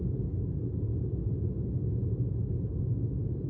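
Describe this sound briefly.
Steady low rumble inside the cabin of an Embraer E190 climbing after takeoff, from its twin GE CF34-10E6 turbofan engines and the airflow over the airframe, heard from a rear window seat, with a faint steady tone above it.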